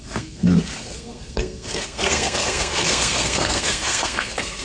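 Starched cotton fabric being ripped by hand into a strip: a long, ragged tearing noise full of small crackles, from about two seconds in to near the end. A brief voice sound comes just before it, about a second in.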